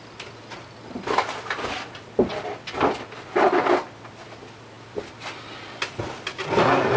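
Short knocks, rustles and scrapes of small objects being picked up and moved, a handful of separate bursts a second or so apart.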